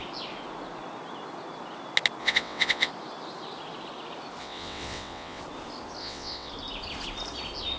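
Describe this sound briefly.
Outdoor park ambience: birds chirping now and then over a steady background rush.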